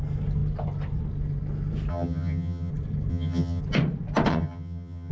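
Boat's outboard motor idling with a steady low hum, with two sharp knocks in quick succession about two-thirds of the way in as a half-eaten kingfish is handled against the boat's side.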